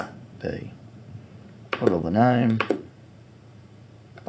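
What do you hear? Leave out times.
Short sharp clicks from a Strymon Timeline delay pedal's controls being worked while a preset is stored.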